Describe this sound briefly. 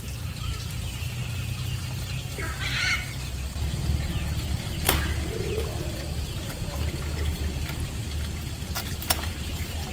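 Luffa gourds being cut from the vine and handled: scattered sharp clicks and snaps and a few brief rustles of leaves and the bamboo basket, over a faint low outdoor rumble.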